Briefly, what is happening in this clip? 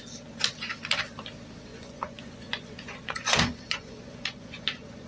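Wire cutters snipping through the flex of scrap small appliances, among scattered clicks, scrapes and light metallic clinks, over a steady low hum.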